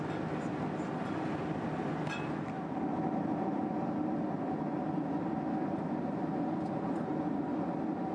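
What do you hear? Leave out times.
Steady cabin noise of a Boeing 767-300 in flight: the drone of the engines and rushing air.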